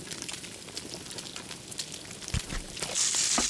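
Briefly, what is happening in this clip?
Food frying in hot oil.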